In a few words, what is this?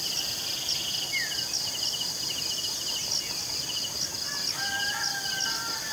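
rooster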